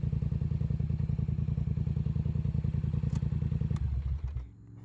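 Polaris Sportsman 850 XP ATV engine idling with an even pulse, then switched off about four seconds in and running down to a stop. It is being shut off to clear an error code, a reset before restarting.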